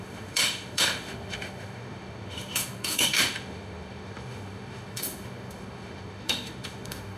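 Metal knife and fork clinking against a plate while cutting food: a handful of separate sharp clinks scattered through, the loudest near the start.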